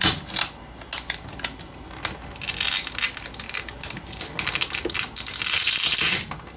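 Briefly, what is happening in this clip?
A smartphone battery being worked loose and peeled off its adhesive. Scattered clicks and taps come first.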